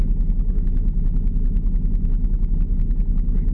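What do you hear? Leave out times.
Engine of a stopped off-road vehicle idling steadily: an even, low-pitched hum with no revving.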